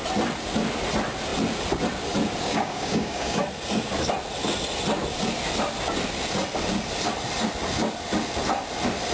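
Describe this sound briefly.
BR Standard Class 5MT 73096, a two-cylinder 4-6-0 steam locomotive, working steam as it pulls away at low speed, heard close up from its cab: exhaust, hissing steam and wheels running over the rails.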